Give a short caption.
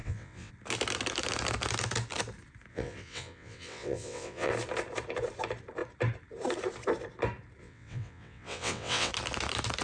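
Tarot cards being shuffled by hand.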